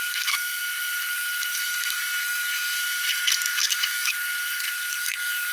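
Utility knife blade cutting and scoring small thin pieces of wood inlay against a wooden bench: faint, scattered small clicks and crackles, busiest a little past the middle.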